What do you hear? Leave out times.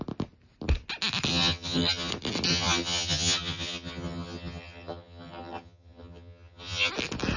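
Hard plastic action-figure parts scraping and rasping against each other in bursts as the tail piece is pushed and twisted at its socket.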